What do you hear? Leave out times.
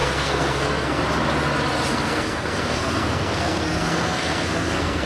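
Road traffic noise, with the steady low rumble of a vehicle engine running close by.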